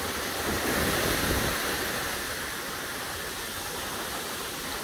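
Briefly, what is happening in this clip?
Small waves breaking and washing up a sandy beach in a steady surf hiss.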